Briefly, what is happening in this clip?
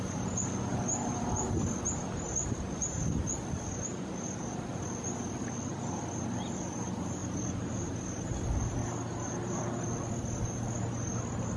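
Insects chirring in a steady, high, finely pulsing trill, over a low background hum.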